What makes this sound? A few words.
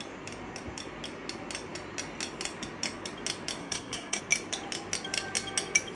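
spoon and bowl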